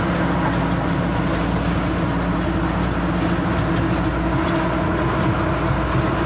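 Steady engine drone and road noise of a tow truck, heard from inside its cab while driving.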